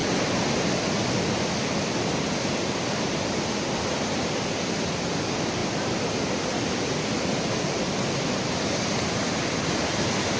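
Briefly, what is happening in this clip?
A muddy river in spate rushing past in full flood, a steady, loud wash of fast floodwater carrying branches and debris.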